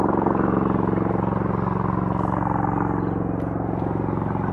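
Bell Boeing MV-22 Osprey tiltrotor in helicopter mode, its two big proprotors beating with a steady, rapid pulsing drone that fades a little over the few seconds.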